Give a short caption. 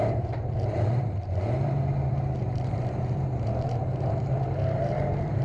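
Demolition derby car's engine running hard and revving up and down again and again, heard from inside the stripped-out cabin.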